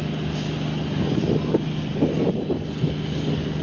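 Steady low hum of a train, with irregular rattling and a few knocks between about one and three seconds in.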